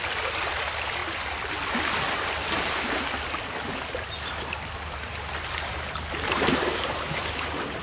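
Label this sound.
water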